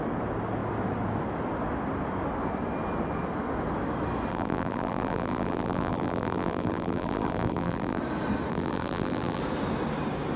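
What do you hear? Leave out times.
A TEP70 diesel-electric passenger locomotive's diesel engine runs steadily under load as it hauls a passenger train along the platform, over continuous wheel-and-rail noise.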